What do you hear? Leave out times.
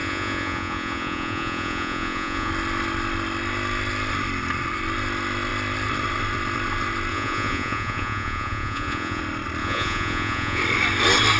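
Dirt bike engine running at a low, fairly even speed.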